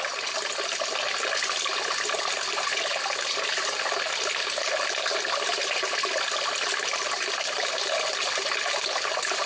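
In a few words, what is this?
water trickle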